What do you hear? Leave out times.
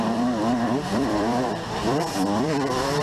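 Motocross bike engine revving up and down over and over as the rider works the throttle and shifts gears, heard from a helmet camera.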